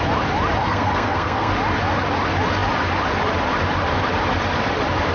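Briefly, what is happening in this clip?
Approaching passenger train's steady running rumble and noise.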